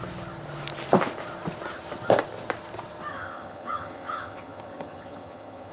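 A few sharp knocks and handling noises as a boxed thermal scope is fetched and picked up, the loudest a single sharp knock a little over two seconds in. A crow caws a few times in the middle.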